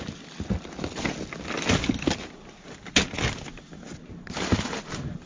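Brown paper bags and cardboard boxes rustling and crinkling as items are rummaged through and moved, with scattered knocks. The sharpest knock comes just after the halfway point.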